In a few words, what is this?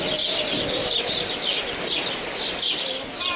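chirping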